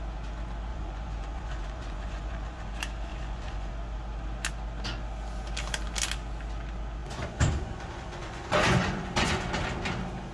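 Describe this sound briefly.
Kitchen handling sounds around a metal sheet pan and an oven: scattered clicks and several sharp clanks and knocks.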